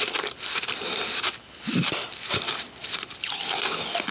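Close-miked mouth sounds from chewing the last of a mouthful of powdery refrozen ice: soft scattered crunches, a short low thump about two seconds in, and a few sharp clicks near the end.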